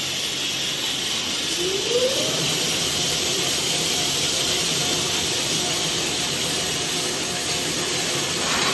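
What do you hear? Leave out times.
Toilet paper production line machinery running, a steady mechanical hiss and rumble.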